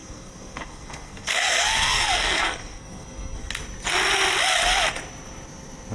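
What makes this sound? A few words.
drill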